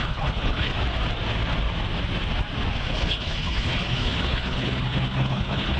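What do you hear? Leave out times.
Dense city-centre traffic noise at a busy intersection: cars, buses and motorcycles running and pulling away in a steady din of engines and tyres.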